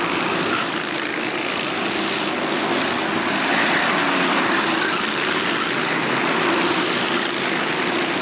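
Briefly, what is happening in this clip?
Racing go-kart engines running as several karts drive past on the track, the engine pitch rising and falling as each one passes and accelerates.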